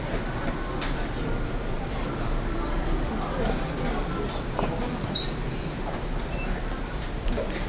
Eslite Bookstore, Sec., Xinsheng S. Rd. - Walking inside the bookstore
Walking inside the bookstore
Sony PCM D50 + Soundman OKM II
Daan District, Taipei City, Taiwan